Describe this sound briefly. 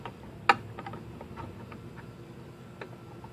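Light, irregular plastic clicks and taps from a BMW 323's amber front turn-signal housing being handled and lined up in its slot beside the headlight.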